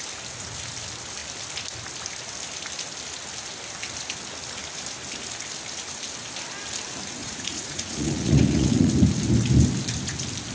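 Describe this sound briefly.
Steady monsoon rain throughout.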